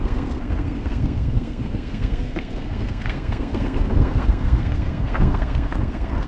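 Wind rumbling on an action camera's microphone while an electric mountain bike rolls over a rough trail, with scattered sharp clicks and knocks from the tyres and bike.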